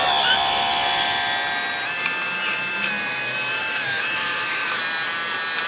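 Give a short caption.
Hydraulic pump motor of a radio-controlled model excavator whining as the excavator works, its pitch shifting several times as the boom swings and the bucket digs.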